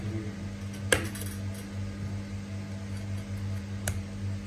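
An iPhone 7 handled by hand on a rubber bench mat: two short sharp clicks, the louder about half a second in and a second one about three seconds later. Under them runs a steady low electrical hum.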